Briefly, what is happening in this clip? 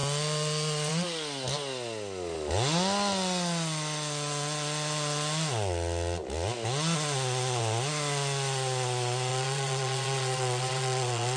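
Two-stroke chainsaw running at high revs and cutting through wood, its pitch wavering as the chain bites.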